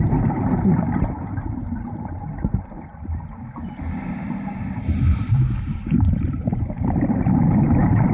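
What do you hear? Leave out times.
Scuba diver breathing through a regulator underwater, heard through the camera housing.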